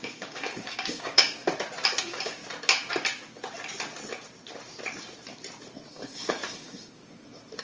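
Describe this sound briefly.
A dog working a round plastic treat-puzzle toy, nosing and pawing at its sliding compartments: irregular plastic clicks and knocks, with sniffing at the openings.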